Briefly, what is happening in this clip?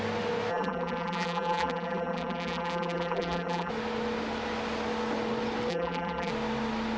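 ITC 312 tunnel heading machine running in a tunnel: a loud, steady machine hum with a constant whine over a broad hiss.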